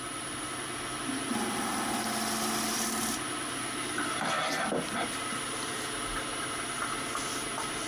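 Wood lathe running steadily at about 600 rpm, spinning a yew log between centres, with a steady high whine. About halfway through, a 3/8-inch spindle gouge bites into the wood in a short, louder scraping burst.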